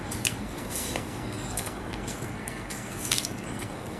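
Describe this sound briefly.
Wet chewing and lip-smacking of a person eating chicken biryani by hand, with the soft squish of fingers working the rice on the plate.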